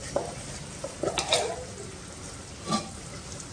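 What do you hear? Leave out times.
A spatula working wet palm nut pulp in a fine metal mesh strainer: a few light knocks and clicks.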